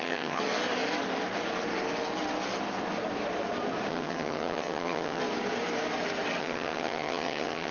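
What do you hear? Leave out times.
A field of winged dirt-track sprint cars' V8 engines running together, several engine notes weaving up and down in pitch as the cars circle the oval.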